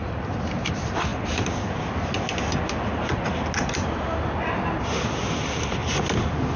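Rear door window's manual pull-up mesh sunshade being handled: a string of light clicks and rattles as it is pulled up and hooked, then let back down into the door sill, with a louder snap near the end.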